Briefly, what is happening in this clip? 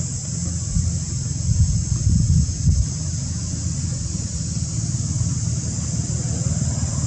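Steady high-pitched insect drone, such as a cicada chorus, over a low rumble of wind on the microphone.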